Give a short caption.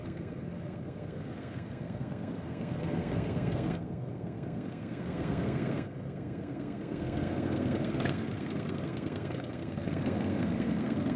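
Motorcycles riding slowly past one after another, their engines running steadily. The sound swells and fades several times as each bike goes by.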